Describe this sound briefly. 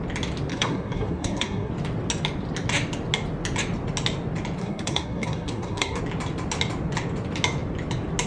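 Etching press being cranked by its star-wheel handle, the press mechanism giving many irregular clicks and ticks as the bed rolls through, over a low steady hum.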